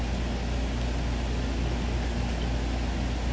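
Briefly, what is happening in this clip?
Steady low hum with an even hiss of room background noise, unchanging throughout.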